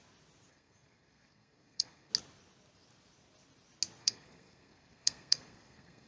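Push-button switch on a mini LED flashlight clicking in quick press-and-release pairs, about four times a second or so apart, as the light is switched on and off.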